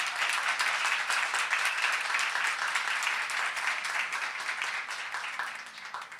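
Audience applause, many people clapping, starting at once and tapering off near the end.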